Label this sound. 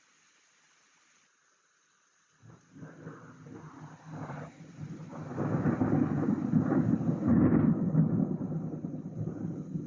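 thunderstorm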